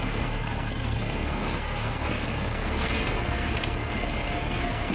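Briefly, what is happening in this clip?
Mahindra Bolero's engine running steadily at low revs, a constant low drone.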